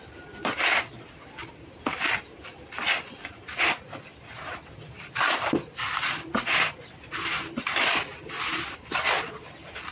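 Dry sand scooped by hand and poured through the fingers into a plastic tub, a soft grainy hiss with each handful, about one a second. There is a sharper knock about halfway through.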